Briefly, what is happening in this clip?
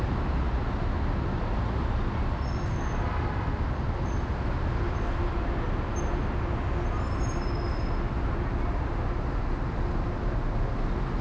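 Steady low rumble of dense city traffic, with cars and city buses idling and moving close by. A few faint, short high beeps sound through it now and then.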